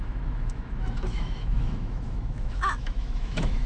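Steady low rumble of a motor vehicle, with a short squeak just before three seconds in and a sharp click about half a second later.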